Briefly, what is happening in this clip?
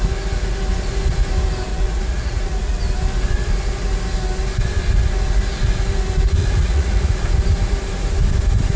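Fuel truck engine idling with a steady hum while its pump refuels a light aircraft through a hose, over an uneven low rumble.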